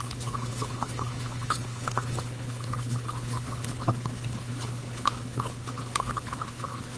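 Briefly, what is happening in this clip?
A five-month-old Corgi puppy licking yogurt out of a small plastic cup: faint, quick tongue clicks and smacks against the cup, over a steady low hum.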